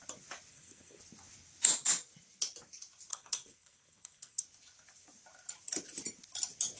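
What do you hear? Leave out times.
Irregular small clicks and taps of a hand tool and loose parts against metal and plastic in a car's engine bay.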